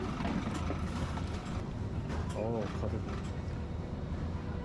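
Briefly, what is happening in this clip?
Zumex automatic orange juicer running with a steady low hum and scattered clicks as it squeezes oranges, while fresh juice fills a plastic bottle from its tap.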